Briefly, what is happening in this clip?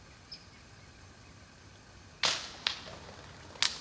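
A few faint high chirps over a low background hum.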